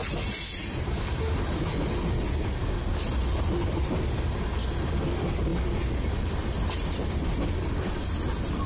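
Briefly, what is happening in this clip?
Loaded covered hopper cars of a freight train rolling past close by: a steady, loud rumble of steel wheels on rail, with frequent clicks as wheels cross rail joints.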